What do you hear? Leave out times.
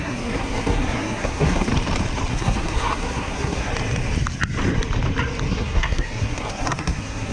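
Mountain bike riding fast down a dirt trail: tyres rumbling over the ground and wind buffeting the microphone.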